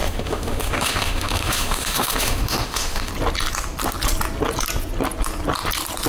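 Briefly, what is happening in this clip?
Shells of boiled eggs being cracked and peeled off by hand close to a lapel microphone, a dense run of small crackles and clicks, mixed with chewing.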